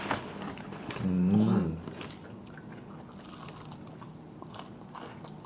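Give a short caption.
Close-up chewing and crunching of food: a run of small, irregular crisp clicks.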